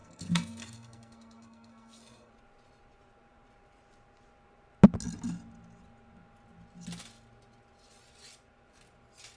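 Thin sterling silver half-round wire being pulled through and coiled by hand around a bundle of square wires, with a sharp clink just after the start, a much louder one about four and a half seconds in, and a few faint ticks toward the end.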